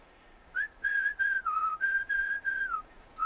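A person whistling a tune in short held notes that step up and down in pitch, with a pause of about a second near the start.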